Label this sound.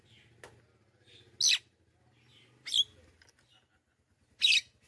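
myna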